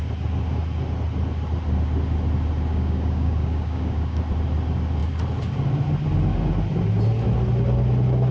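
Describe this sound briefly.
Ride noise inside a 2004 New Flyer DE40LF diesel-electric hybrid bus: the Cummins ISL diesel gives a steady low hum that steps up and down between a few fixed levels. Over it the Allison E Drive hybrid system makes a whine that rises as the bus speeds up and falls as it slows.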